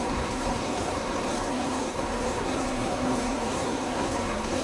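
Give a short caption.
Steady whirring hum of electric fans and small motors from a Harman pellet stove and an electric heater running together off a battery power station near its maximum load.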